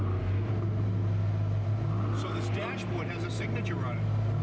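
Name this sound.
car engine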